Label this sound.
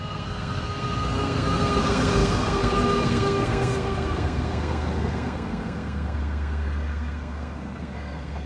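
train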